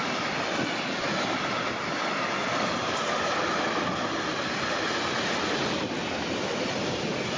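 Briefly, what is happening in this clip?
Deutsche Bahn train passing on the line: a steady, loud rush of wheel-on-rail noise with wheels clattering over the rail joints.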